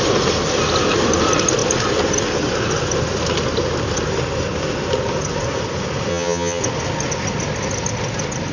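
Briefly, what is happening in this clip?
G-scale garden railway train running past on outdoor track.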